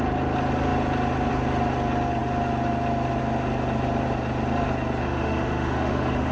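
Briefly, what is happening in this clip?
ATV engine running steadily while riding a gravel trail, with a high whine that wavers slightly up and down in pitch.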